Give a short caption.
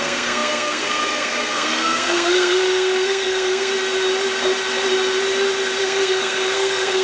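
Countertop blender blending sunflower seeds and water into a creamy sauce.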